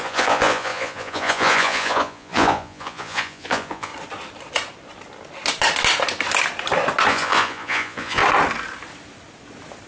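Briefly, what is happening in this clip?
Cardboard boxes and clear plastic blister trays being handled and opened on a table: irregular rustling, scraping and light knocks and clicks.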